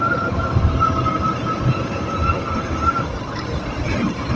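Motorcycle riding in city traffic: a steady low rumble of engine, road and wind noise, with a thin steady high tone that stops about three seconds in.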